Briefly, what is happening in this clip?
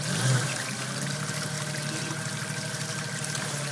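Jeep engine running steadily at low revs as the vehicle crawls over rocks.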